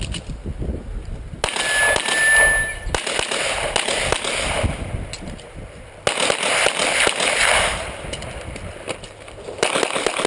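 Handgun shots fired in quick strings of several, with gaps of a second or two between strings. A steel target rings for about a second and a half after a shot a little over a second in.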